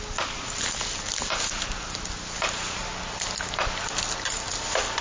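Scattered sharp clicks and snaps of boots stepping through logging slash and dry branches.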